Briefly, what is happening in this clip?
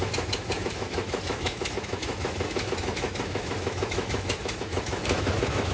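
An engine-driven machine running steadily with a fast, even pulse.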